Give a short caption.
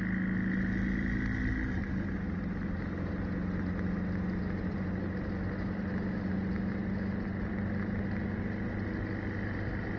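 BMW R1250GS Adventure's boxer-twin engine running as the motorcycle rides along at road speed, mixed with steady wind and road noise on the front-mounted camera's microphone.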